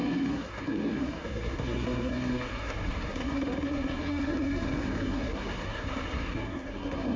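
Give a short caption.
A 300 cc dirt bike's engine being ridden on a rough trail, its revs rising and falling over and over as the throttle is worked.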